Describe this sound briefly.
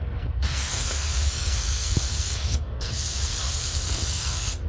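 Graco airless paint sprayer hissing as its gun atomizes paint through a 310 fine-finish tip.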